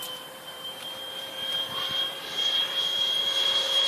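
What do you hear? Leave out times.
Electric ducted fan of an RC model L-39 Albatros jet (90 mm Wemotec Midi Fan driven by an Arc inrunner motor) whining steadily in flight. It grows steadily louder as the jet comes closer.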